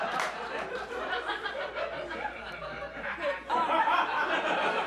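Audience laughing, the laughter growing louder about two-thirds of the way through.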